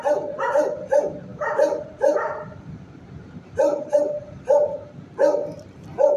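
A shelter dog barking repeatedly, about two barks a second, in two runs with a pause of about a second near the middle.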